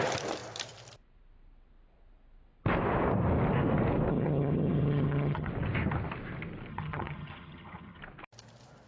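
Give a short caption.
A 20-gauge Remington 870 youth-model pump shotgun fires one birdshot load.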